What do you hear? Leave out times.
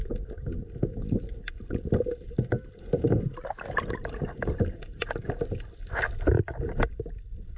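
Underwater sound picked up by a submerged camera: water rushing and bubbling, with many sharp clicks and knocks at irregular times, as a diver handles a pole spear and its rubber sling.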